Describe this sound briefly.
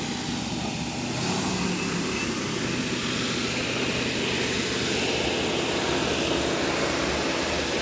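Gasoline engine of an old Ford fire truck running steadily.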